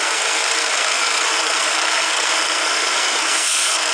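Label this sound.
car engine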